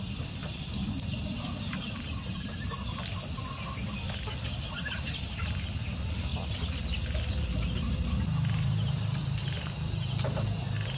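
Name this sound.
crickets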